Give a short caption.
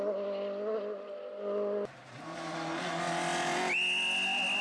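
Citroen C2 R2 rally car's four-cylinder engine driven hard, its note climbing through the gears and dropping back at each upshift.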